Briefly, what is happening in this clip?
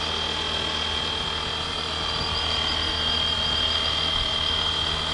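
FlyWing Huey UH1 V3 electric RC helicopter hovering low: a steady whir from the rotors with a continuous high-pitched whine from the electric motor and drive.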